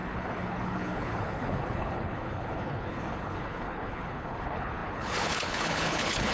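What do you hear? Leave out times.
Street traffic ambience: a steady wash of passing vehicles with a low hum.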